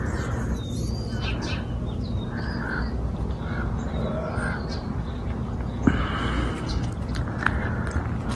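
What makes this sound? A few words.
ambience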